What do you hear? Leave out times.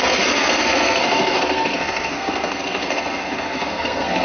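Pfaff 294 sewing machine stitching in three runs.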